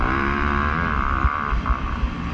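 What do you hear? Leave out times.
Motocross bike engine racing, revved hard and backed off again and again.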